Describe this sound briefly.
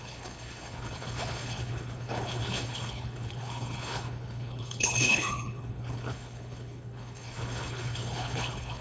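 Plastic bag of ice rustling as ice is scooped out by hand.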